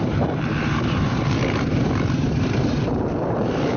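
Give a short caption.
Several motocross dirt bikes racing around a track, their engines revving up and down as the riders work through corners and jumps, with wind noise on the microphone.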